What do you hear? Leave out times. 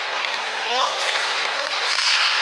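Ice hockey practice on the rink: a steady scraping wash of skate blades on the ice, broken by many sharp cracks of sticks and pucks, with indistinct voices underneath.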